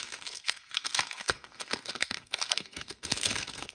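A Pokémon TCG booster pack's foil wrapper being torn open and crinkled in the hands. It makes a dense run of crackles and rips that stops abruptly near the end.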